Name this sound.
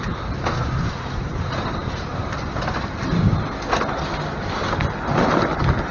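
vehicle engine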